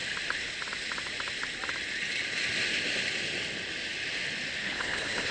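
Fishing reel clicking in quick runs of ticks about half a second in and again near the end, as line is worked against a hooked houndfish. Under it, a steady hiss of sea water washing and splashing.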